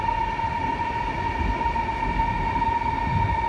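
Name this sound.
train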